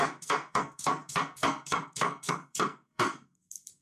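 Chinese cleaver chopping a red onion on a bamboo chopping board: a quick, even run of knocks of the blade on the board, about four a second, that stops a little after three seconds in, with one more knock near the end.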